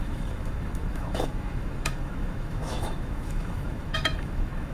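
A spoon scooping soft marrow out of a braised beef bone: a few short wet clicks and squelches about a second apart, over a steady low background rumble.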